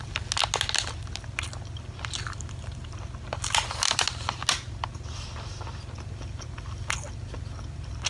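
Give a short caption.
Close-miked eating of soft cream sponge cake: mouth and chewing sounds, with a plastic spoon scraping and clicking against a thin clear plastic container.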